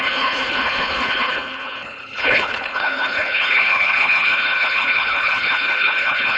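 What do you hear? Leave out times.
Arrma Big Rock 3S RC truck's sensored brushless motor and drivetrain whining steadily as it drives over wet concrete.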